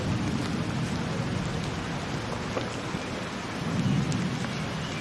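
Steady rain with a low rumble of thunder twice, once just after the start and again about four seconds in.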